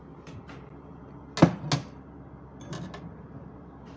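A ceramic mug set down on a wooden shelf: two sharp knocks about one and a half seconds in, followed by a few faint clicks.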